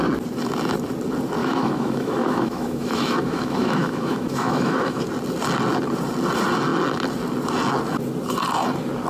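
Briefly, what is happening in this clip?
Mouth-close biting and chewing of dry, crumbly white chunks: a run of crisp crunches as pieces are bitten off and ground between the teeth.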